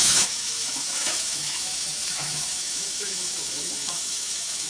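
Steak sizzling on a hot iron serving plate: a steady, even hiss. A much louder rush of noise cuts off suddenly about half a second in.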